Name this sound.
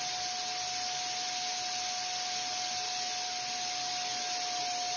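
air pump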